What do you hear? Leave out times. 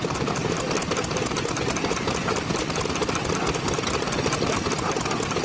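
Vintage hopper-cooled single-cylinder stationary engine running steadily at an even beat.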